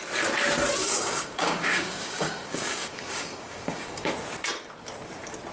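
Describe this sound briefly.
Metal clinks and clanks.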